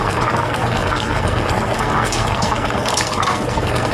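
Fish stew simmering in a stainless steel pan: a steady low bubbling with a few faint scattered pops.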